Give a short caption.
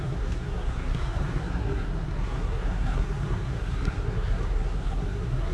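Catamaran's engine running steadily under motor sailing, a constant low drone, with wind and water noise over it.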